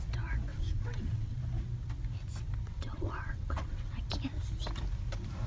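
Hushed whispering in short snatches, with a few soft clicks, over a steady low rumble of room noise.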